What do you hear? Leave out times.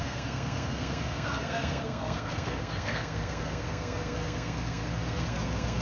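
Steady low engine drone and road noise of a moving TNSTC diesel bus, heard from inside the passenger cabin.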